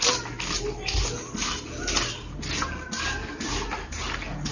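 Hand-held trigger spray bottle misting water onto fabric in quick repeated spritzes, about two or three a second.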